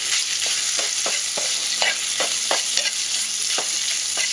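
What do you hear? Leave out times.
Minced pork and pounded chillies sizzling in a hot metal frying pan, with a metal spatula scraping and clinking against the pan again and again as the meat is stirred and broken up.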